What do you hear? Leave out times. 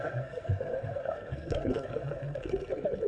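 Muffled underwater sound in a swimming pool: a steady water gurgle and slosh heard from below the surface.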